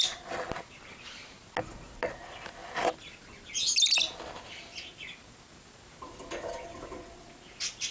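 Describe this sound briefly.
Peach-faced lovebird flock calling.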